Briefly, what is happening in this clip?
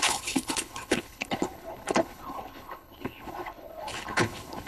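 Plastic shrink wrap crackling and tearing as it is pulled off a sealed box of hockey cards, with a few sharp snaps of the wrap and box.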